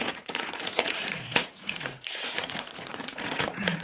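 A plastic bag of Dontacos taco chips crinkling and crackling with many short, sharp crackles as it is pulled open by hand.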